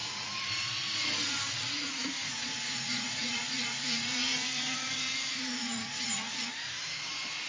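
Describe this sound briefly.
A power tool running steadily, its motor pitch wavering and dipping as it bears on the work.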